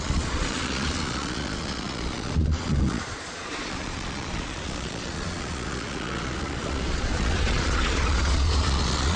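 Wet-street traffic: a steady hiss of tyres on rain-soaked pavement, with a vehicle passing and swelling louder near the end. Two short low thumps a little over two seconds in.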